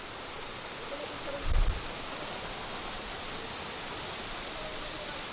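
A small waterfall pouring down a rock face and splashing onto boulders into a shallow pool: a steady, dense rush of falling water. A brief dull low thump about one and a half seconds in.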